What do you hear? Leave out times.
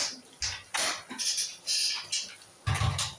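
Thick meat-and-potato curry bubbling under the lid of a steel pot, irregular wet pops and clicks.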